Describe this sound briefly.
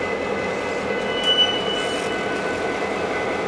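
Diesel locomotive VTR 208 leading a passenger train slowly toward and past.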